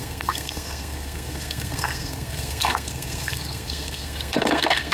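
Water sloshing, with a few short splashes; the loudest comes about four and a half seconds in.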